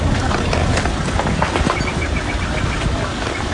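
Footsteps on dirt ground as someone walks, over a steady low rumble of wind and handling on the microphone, with scattered light knocks. About one and a half seconds in comes a short, even run of faint high ticks.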